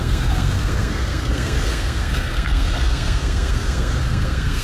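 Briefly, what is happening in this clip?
Road vehicle engine and traffic noise: a steady low rumble with an even hiss over it and a few faint clicks.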